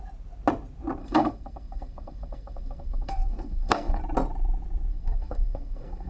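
Knives being handled and set down on a hard surface: several sharp clicks and clinks, with a longer scrape in the middle.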